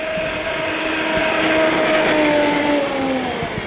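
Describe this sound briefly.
Stock HoBao Hyper MT Sport Plus electric RC monster truck on a 4S LiPo making a full-throttle speed pass: the brushless motor and drivetrain whine over tyre noise on asphalt.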